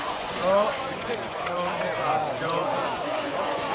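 Several people talking at once, indistinct overlapping chatter with no clear words.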